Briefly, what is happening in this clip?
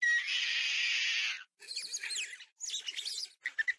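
Sound-designed Compsognathus calls.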